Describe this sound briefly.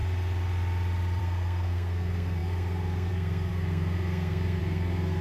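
Yanmar marine diesel inboard engine running steadily at close to 3000 rpm, a constant low drone heard from inside the boat's cabin.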